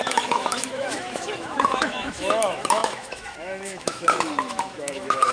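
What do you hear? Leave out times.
Pickleball paddles striking the hollow plastic ball during a rally: a string of sharp clacks at uneven intervals.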